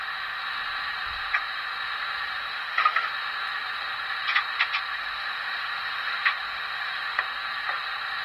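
Broadway Limited Paragon 4 sound decoder in a model EMD GP35 playing its extended startup sequence through the locomotive's small speaker. It gives a steady hiss with scattered clicks and clanks, the recorded sounds of the engineer working the doors and compartments and poking around the locomotive.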